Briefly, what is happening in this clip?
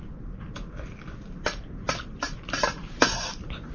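Steel plate and tumbler clinking and scraping irregularly during a meal, with one sharper, louder clink late on.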